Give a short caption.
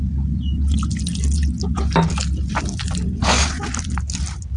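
Hands scrunching and squeezing flour and wet donut dough in a basin: irregular soft crunching and squishing, with water poured in on top.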